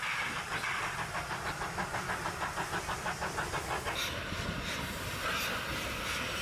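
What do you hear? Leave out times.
Two coupled steam locomotives working hard past close by, their exhaust chuffing fast and loud with the carriages rolling behind.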